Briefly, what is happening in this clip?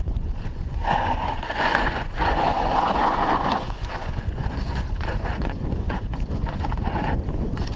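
Mountain bike descending a rocky dirt trail at speed: wind rushing over the camera microphone, with the bike rattling and knocking over stones and ruts.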